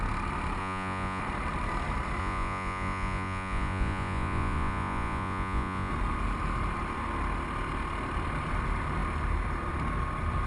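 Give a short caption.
Go-kart engine running steadily on track, its pitch gliding slowly up and down with throttle.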